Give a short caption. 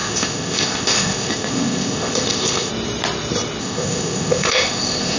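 Thick bread batter being scraped out of a glass bowl with a spatula onto a metal baking tray: a handful of sharp taps and clicks of the spatula against the glass bowl.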